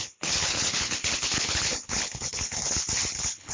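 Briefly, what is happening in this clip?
Dream Flower fountain firework spraying sparks. It starts with a faint hiss.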